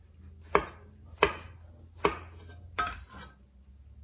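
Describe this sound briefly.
Chef's knife slicing a button mushroom on an end-grain wooden cutting board.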